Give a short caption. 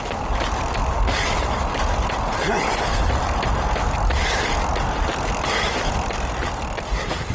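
Running shoes striking asphalt in a quick, steady rhythm of footfalls over a low rumble of wind and road noise.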